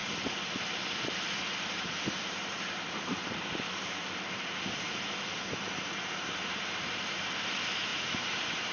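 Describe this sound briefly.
Heavy diesel engines of the heavy-haul transporter and trucks running steadily while the oversize load moves.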